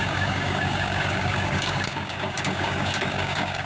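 Mahindra 585 DI XP Plus tractor's four-cylinder diesel engine running steadily while it pulls and drives a straw reaper through stubble, with a thin steady whine above it. About halfway through the low engine note drops and a run of sharp clicks and knocks comes in.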